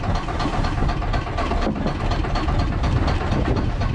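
Fishing boat's engine idling steadily.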